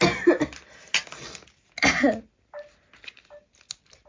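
A person coughs three times, short throaty bursts in the first half, followed by faint clicks of a metal fork stirring noodles on a plastic plate.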